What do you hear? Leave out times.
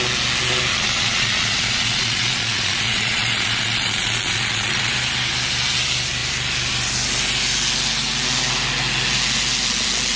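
Pressure washer running steadily, its high-pressure spray jet hissing as it blasts dirt off a brick wall, over the constant hum of the machine.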